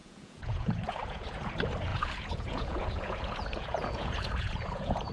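A small outrigger boat being paddled: a paddle splashing through the water with clatter on the hull, over a steady low rumble. It starts abruptly about half a second in, after a brief quiet stretch.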